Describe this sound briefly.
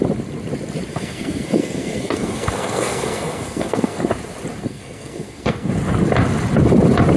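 Aerial fireworks bursting.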